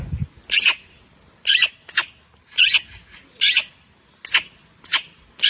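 Young magpies giving short, harsh begging calls, about eight in quick succession: hungry fledglings asking to be fed, still not full.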